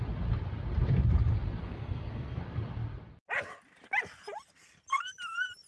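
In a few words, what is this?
dog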